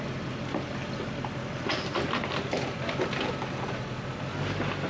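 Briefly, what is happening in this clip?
Land Rover Discovery 2's engine running at low revs while crawling over rocky ground.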